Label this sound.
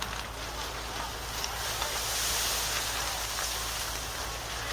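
fire hose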